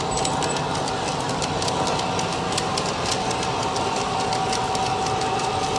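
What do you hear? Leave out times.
G scale model freight train rolling past on garden-railway track: the cars' wheels run with a steady hum and irregular clicks over the rail joints, slowly fading as the train moves away.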